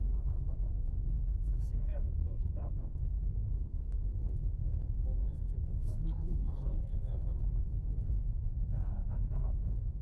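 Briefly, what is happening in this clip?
Steady low rumble inside the cabin of a Honda Pilot driving on a snow-covered road: engine and tyre noise. Faint talk can be heard at times.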